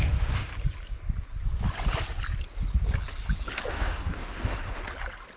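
A hooked rainbow trout splashing in shallow river water as it is drawn in to the landing net, with water gurgling, over a low rumble of wind on the microphone.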